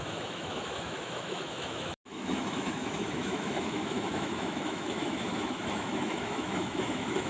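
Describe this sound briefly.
Small waterfall pouring over rocks into a plunge pool: a steady rush of falling water.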